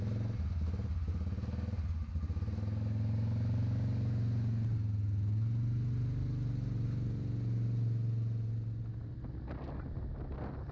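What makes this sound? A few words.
ATV engine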